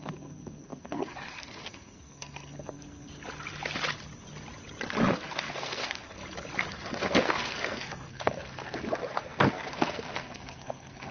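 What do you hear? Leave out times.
Shovel chopping and scraping into wet mud and shallow water, with irregular splashes, as a dirt plug is broken to let pond water run down a dug trench.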